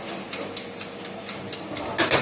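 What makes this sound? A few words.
toaster oven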